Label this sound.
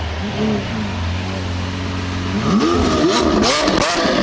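car engine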